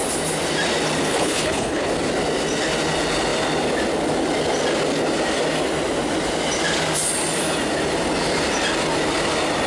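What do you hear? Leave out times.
Freight train of enclosed autorack cars rolling past close by.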